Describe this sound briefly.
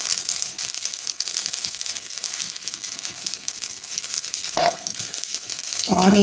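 Mustard seeds crackling and sizzling in hot oil in a nonstick frying pan, stirred with a wooden spatula.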